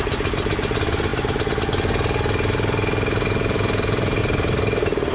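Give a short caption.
Honda GX340 single-cylinder engine running steadily.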